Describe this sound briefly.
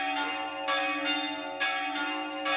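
Church bells pealing.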